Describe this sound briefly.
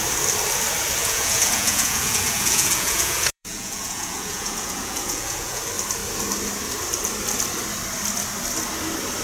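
N-gauge model trains running on the track: a steady high motor whine with the rattle of small wheels on the rails.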